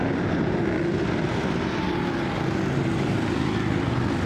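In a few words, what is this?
motorcycle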